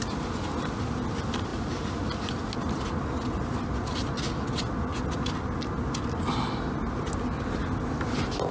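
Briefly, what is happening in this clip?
Hands pressing and working a 2007 Ford Fiesta's plastic air-cowl grille and its rubber seal into place at the base of the windshield, with light plastic clicks and scrapes over a steady background hiss.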